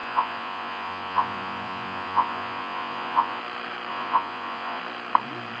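WWV time-signal second ticks, received on shortwave at 10 MHz: a short, sharp tick once a second, six in all, over a steady hiss of static from the Grundig radio's speaker.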